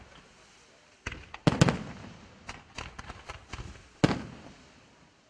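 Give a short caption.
Aerial firework shells bursting in three volleys of sharp, echoing bangs.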